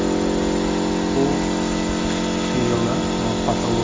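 A machine running with a steady, even hum, with faint voices briefly heard in the background.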